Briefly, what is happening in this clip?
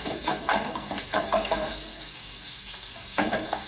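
Wooden spoon scraping and knocking in a frying pan while chopped sausage patty sizzles in olive oil.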